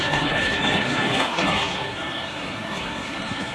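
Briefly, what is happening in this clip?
Steady, loud machinery noise from a steel bar hot-rolling line, with the induction furnace and the powered roller conveyor running.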